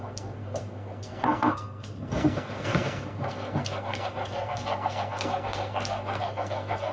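Wooden spoon stirring thick custard and egg yolks in a saucepan, in quick even strokes about four a second. A little under one and a half seconds in, a ceramic bowl is set down on the tiled counter with a sharp knock and a brief ring.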